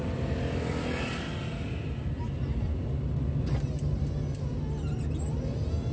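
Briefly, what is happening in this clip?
Inside the cabin of a 2007 Daihatsu Terios TX on the move: the engine running under way with steady road and tyre noise.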